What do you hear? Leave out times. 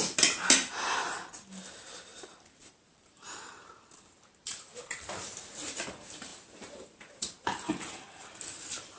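Close eating sounds of two people having very spicy ramen: noodles slurped and chewed, with frequent short, wheezy breaths and sniffs from the chilli heat, and forks now and then touching the plates.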